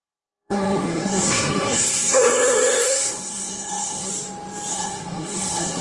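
Alstom X'trapolis electric multiple unit train moving along the platform, with a steady electric whine and hum, starting suddenly about half a second in. A short horn blast sounds about two seconds in.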